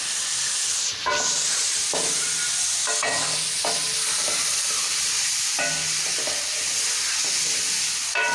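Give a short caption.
Chicken pieces frying in ghee with a steady sizzle, while a wooden spatula stirs them and knocks against the metal pot.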